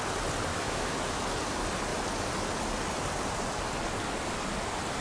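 Small mountain creek rushing over rocks and little cascades right at the microphone: a steady, loud rush of water.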